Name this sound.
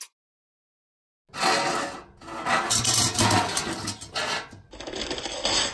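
reciprocating saw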